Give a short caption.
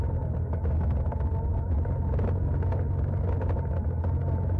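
An ATV engine running steadily at speed, loud and close to the microphone.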